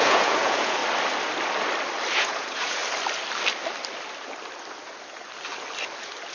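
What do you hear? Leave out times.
Sea surf breaking on a beach.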